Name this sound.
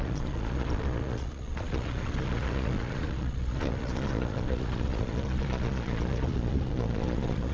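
mountain bike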